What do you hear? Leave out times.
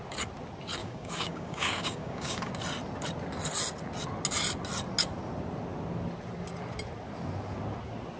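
Steel mortar striker scraping and rubbing along fresh mortar joints in brick, a run of short strokes as the joints are struck smooth.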